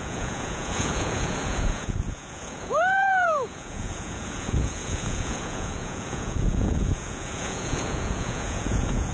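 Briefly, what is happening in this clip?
Whitewater rapids rushing and crashing around a kayak, heard right at the water with wind and spray buffeting the microphone.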